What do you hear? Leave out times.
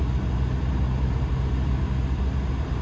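Car cabin noise while driving: a steady low rumble of engine and tyres on the road, with the engine note gliding up a few times as the car picks up speed.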